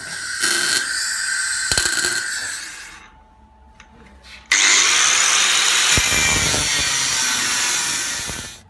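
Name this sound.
power tool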